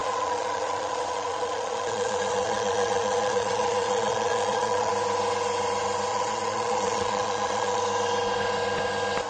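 Washing-machine universal motor rig running at steady speed with an even electric whine and hum, then switched off about nine seconds in, the sound dropping and winding down.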